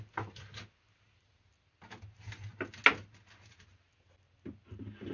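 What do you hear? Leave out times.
Knocking and clattering of wheels and parts being handled as the Tormek T-4 sharpener's stone is swapped for the SJ-200 waterstone.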